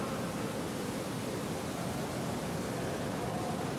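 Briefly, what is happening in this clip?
Water pouring from spouts and jets into tiled hammam bathing pools: a steady rushing splash.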